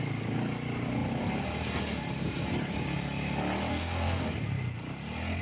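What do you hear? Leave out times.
Motor vehicle engine running on the road, a low hum that drifts up and down in pitch under steady road and wind noise.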